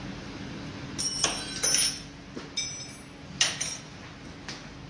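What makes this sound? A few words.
metal clinking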